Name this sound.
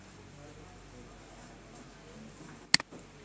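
computer mouse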